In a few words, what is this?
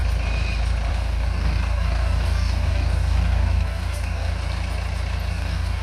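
diesel locomotive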